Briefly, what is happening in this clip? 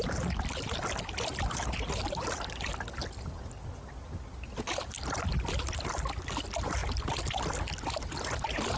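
Kayak paddle dipping and dripping, with water splashing and trickling close by in a dense, continuous patter and a low rumble underneath.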